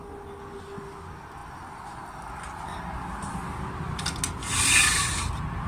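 Handling noise from a phone being carried by hand while walking, a low uneven rumble. About five seconds in there is a louder rushing swish lasting under a second.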